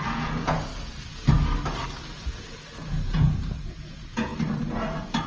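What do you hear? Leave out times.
Burger, onion slices and squash sizzling on a gas grill's grates, while metal tongs clack and scrape against the grates several times as the food is turned.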